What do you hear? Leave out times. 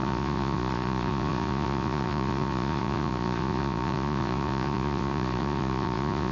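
Detroit Diesel 3-71 two-stroke three-cylinder diesel power unit running steadily at constant speed.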